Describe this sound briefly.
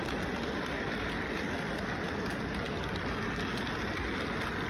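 Model train running along its track.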